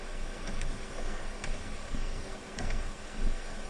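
A few faint, scattered clicks over quiet room tone, from someone operating a computer.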